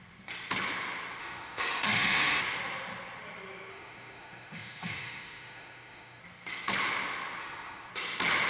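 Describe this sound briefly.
Squash ball being hit back and forth in a rally: a series of sharp, echoing knocks of racket strikes and the ball hitting the court walls.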